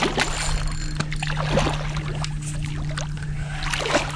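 Hooked redfish thrashing and splashing at the surface of the water beside a kayak, in repeated short splashes, over a steady low hum.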